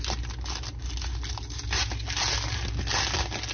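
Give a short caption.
Wrapper of a 2024 Topps Series 1 baseball card pack crinkling and tearing as it is pulled open by hand.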